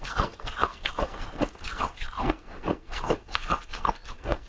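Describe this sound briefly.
Frozen matcha ice chunks dusted with shaved ice, bitten and chewed close to the microphone: dense, continuous crunching with no pauses.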